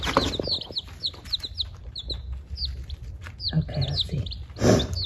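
A group of baby chicks peeping: many short, high cheeps that slide downward, repeating and overlapping. A brief rustle about four and a half seconds in.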